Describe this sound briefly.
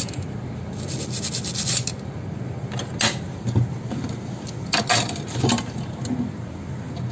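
Toothbrush bristles scrubbing a mobile phone's circuit board in repeated short strokes, a dry brushing hiss, to clean carbon deposits off the components around the headphone jack. A few sharp clicks break in now and then.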